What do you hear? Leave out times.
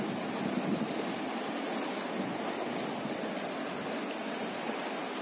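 Steady rushing of a fast mountain river's current over shallow riffles, heard from a wooden raft floating on it.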